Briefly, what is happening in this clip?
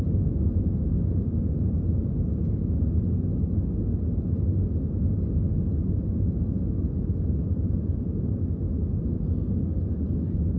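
Airbus airliner's twin jet engines at takeoff thrust, with the wheels rolling down the runway, heard from inside the cabin: a steady, loud low rumble.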